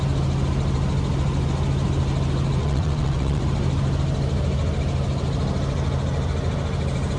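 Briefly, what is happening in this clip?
Helicopter cabin noise in flight: the steady drone of the rotor and engine with a strong low hum over a rushing haze.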